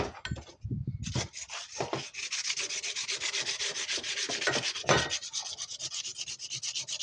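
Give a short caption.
Sandpaper scrubbing rust off a steel bicycle bar in rapid back-and-forth strokes.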